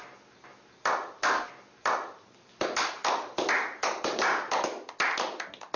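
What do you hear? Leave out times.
Slow clap.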